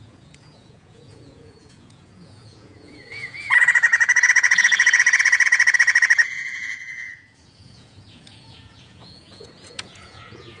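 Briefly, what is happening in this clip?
White-crested laughingthrush calling.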